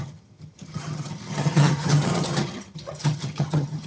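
Cardboard shipping box being opened: packing tape cut and torn off with a rasping, buzzy tear, loudest about two seconds in, then cardboard flaps and contents rustling.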